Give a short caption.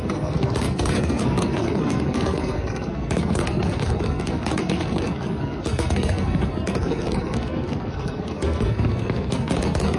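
Aerial fireworks shells bursting in rapid, irregular volleys of bangs and crackles over a continuous low rumble.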